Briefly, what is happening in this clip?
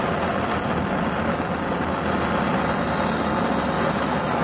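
Hand-held gas torch burning steadily, its flame played over a chainsaw's exhaust deflector and spark arrestor to burn off carbon.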